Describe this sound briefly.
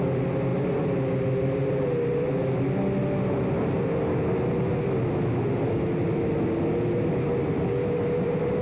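Motors and propellers of a Chimera 7 Pro FPV quadcopter in flight.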